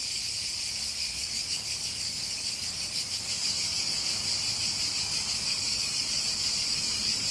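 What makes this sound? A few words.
insects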